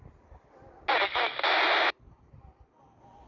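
Quansheng UV-K5(8) handheld radio's speaker, tuned to the railway band, giving a loud burst of static hiss about a second long, in two parts, that starts and cuts off abruptly.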